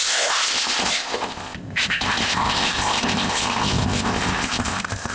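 Car tyre rolling over a plastic cup of glass marbles, with the marbles clattering and the cup cracking. After a cut about two seconds in, a tyre slowly crushing dry pasta, a dense, steady crunching and crackling that stops abruptly near the end.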